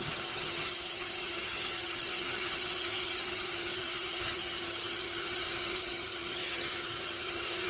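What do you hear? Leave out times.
Shop vacuum running steadily, drawing air through a long flexible hose to suck live bees off the log into a burlap-filtered water-bottle collector. It makes a constant whine over a strong hiss.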